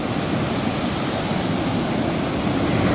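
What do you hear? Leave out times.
Surf on a sandy beach: waves breaking, their foam washing up the sand and draining back.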